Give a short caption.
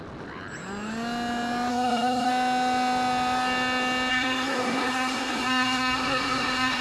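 Electric motor and propeller of an AXN Clouds Fly Floater Jet RC foam plane, heard from a camera on board, over steady wind rush.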